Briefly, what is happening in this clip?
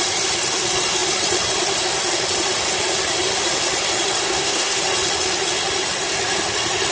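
Horizontal band sawmill running, its electric drive and band blade making a steady whine and hiss while sawing a log into planks.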